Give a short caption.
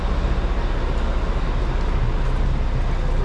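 Bus engine running with road noise, a steady low rumble.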